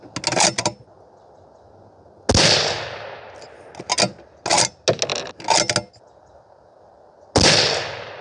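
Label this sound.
rifle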